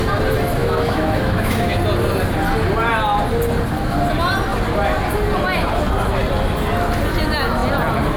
Banqiao Station, New Taipei City, Taiwan - Walking in the station hall
Walking in the station hall
Sony PCM D50+ Soundman OKM II
20 June 2012